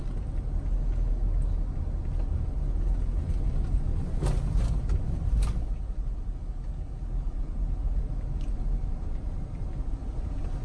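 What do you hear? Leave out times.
Low, steady rumble of a car driving slowly on a paved road, heard from inside the cabin.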